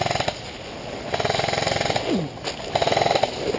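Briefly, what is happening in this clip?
Airsoft rifle firing on full auto in three bursts, a rapid even rattle of shots.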